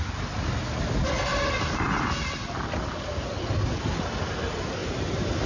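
Motorcycle riding slowly in traffic: engine and road rumble with wind buffeting the microphone. A short vehicle horn sounds about one and a half seconds in.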